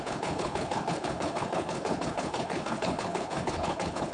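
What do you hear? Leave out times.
CNY E960 computerized embroidery machine stitching.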